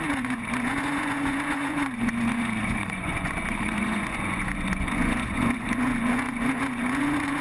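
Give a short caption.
Quad bike engine running under way, its pitch rising and falling again and again with the throttle, over a steady noisy rush.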